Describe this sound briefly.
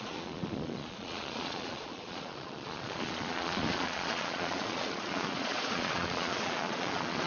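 Wind buffeting the microphone on a sailboat under way, over the steady rush of water along the hull and wake. The gusts are heaviest in the first two-thirds.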